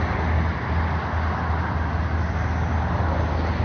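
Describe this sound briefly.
Busy city street traffic.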